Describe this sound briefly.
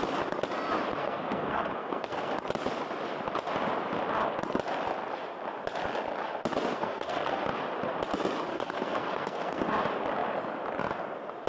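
A 25-shot fireworks cake fires shot after shot.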